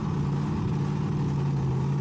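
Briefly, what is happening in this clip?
Two-wheel-drive pulling tractor's engine idling loud and deep, its pitch stepping up and down a little several times.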